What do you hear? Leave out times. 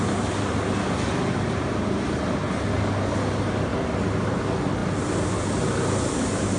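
Machinery of a fertilizer bulk-blending line running: a steady mechanical rumble with a high whine.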